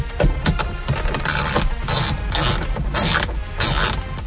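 Small screwdriver backing out T10 Torx screws from a dashboard display mount. Two sharp clicks come first, then a short clicking rattle with each turn, about twice a second.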